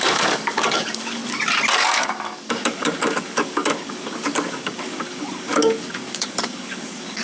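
Irregular clatter of metal knocks and clicks from car-body panel work, in dense runs near the start and about one and a half seconds in, then a few separate knocks.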